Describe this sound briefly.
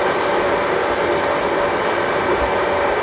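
TOS R5 metal lathe running steadily with a finned kart cylinder spinning in the chuck, a boring bar taking one more cut in the bore. The machine noise is even throughout, a constant hum with a few steady whining tones over it.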